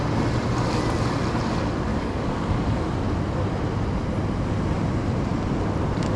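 Steady rushing wind on the microphone, with a flickering low rumble and no distinct events.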